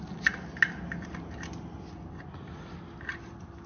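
A few light metallic clicks as hands work the rocker arm and adjustable checking pushrod on an LS cylinder head, two close together about half a second in and a fainter one past three seconds, over a faint steady background hum.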